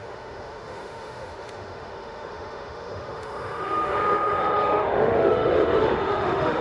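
Twin-engine business jet taking off at full power. Its jet noise swells sharply about three and a half seconds in as it lifts off and climbs past, with a steady whine and then tones that fall in pitch as it goes by.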